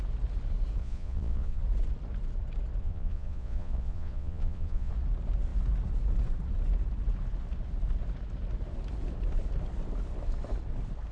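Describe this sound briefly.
Vehicle driving slowly on a dirt and gravel road, picked up by a camera on the hood: a steady low rumble of engine and tyres with wind buffeting the microphone.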